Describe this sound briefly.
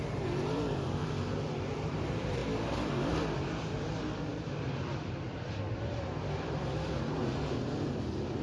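Several dirt-track race cars' engines running together around the oval, a continuous layered engine sound whose pitch keeps rising and falling as the cars accelerate and lift.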